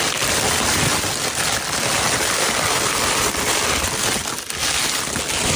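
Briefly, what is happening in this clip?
Thin clear plastic wrapping crinkling and rustling as hands pull it off a silicone mold.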